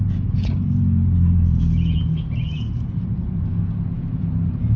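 Low, steady rumble of an idling engine, with a bird chirping briefly twice about halfway through and a few faint clicks.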